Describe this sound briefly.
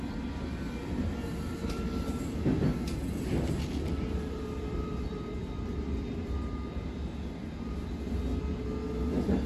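A London Underground S7 Stock train heard from inside the carriage while running through a tunnel.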